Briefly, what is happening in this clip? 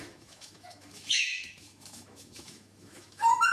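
Poodle puppies vocalising in play: a few short high-pitched yips and squeaks.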